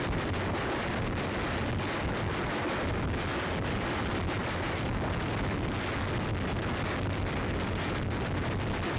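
A troupe of thappu frame drums beaten with sticks, playing a fast, dense, unbroken rhythm. The drumming is very loud and distorted.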